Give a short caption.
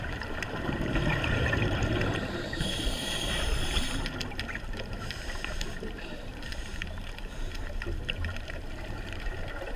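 Scuba breathing through a regulator underwater.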